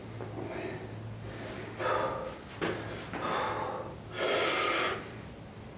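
A man breathing hard while straining to bend a steel horseshoe: a couple of forceful breaths about two seconds in, a brief sharp click, and a longer hard exhale about four and a half seconds in, the loudest of them.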